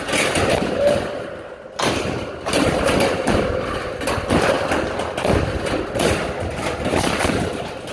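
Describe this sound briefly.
Dog chewing and crunching raw lamb chops.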